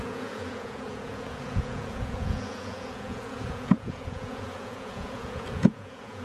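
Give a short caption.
Honeybees buzzing steadily around an open hive full of bees.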